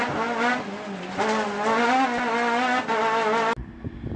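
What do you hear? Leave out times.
Rally car engine running hard, its pitch climbing and dropping through gear changes.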